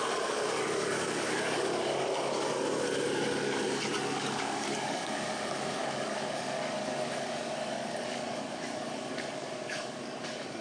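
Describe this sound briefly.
A motor vehicle passing by.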